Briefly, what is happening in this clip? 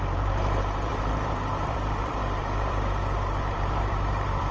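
Light aircraft's piston engine and propeller running steadily at low idle as the plane taxis over grass.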